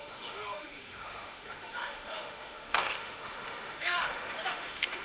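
A softball bat hitting the ball: one sharp crack about two and a half seconds in, the loudest sound here, followed by voices shouting.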